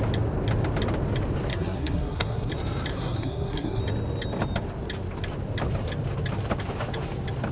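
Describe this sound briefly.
Motorhome driving along a country road, heard from inside the cab.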